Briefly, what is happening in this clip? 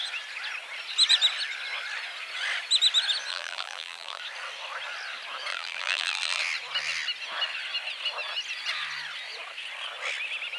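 A chorus of many frogs calling over one another in a wetland.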